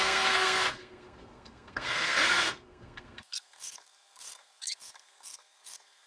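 Black & Decker 20V cordless drill driving small screws into a plastic vent hood on thin wood: a run of the motor about a second and a half long, then a shorter second run a second later. After that come a string of light clicks and taps.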